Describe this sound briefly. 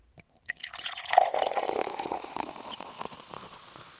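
A few sharp clicks.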